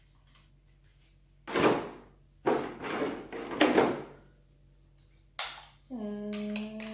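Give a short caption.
Hard plastic toy armour pieces clicking and knocking as they are handled and fitted onto an action figure.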